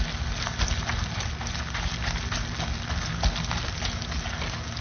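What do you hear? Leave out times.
Grated boiled potato frying in ghee in a pan, a steady crackling sizzle as it is turned with a silicone spatula.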